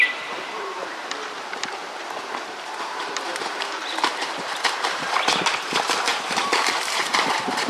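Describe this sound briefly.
Hoofbeats of a Thoroughbred cantering on arena sand, coming in runs of quick dull strikes. A few short rising whistled bird calls sound in the background.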